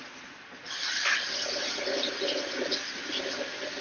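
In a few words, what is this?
kitchen faucet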